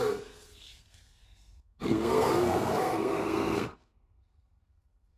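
A black bear roaring on a film soundtrack: one loud, rough roar of about two seconds starting about one and a half seconds in, after a shorter loud cry at the very start.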